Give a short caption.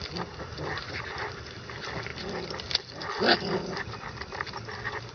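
Icelandic Sheepdog puppies at play.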